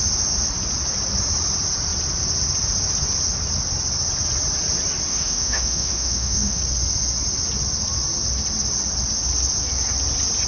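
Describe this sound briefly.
Steady high-pitched insect chorus over a low background rumble.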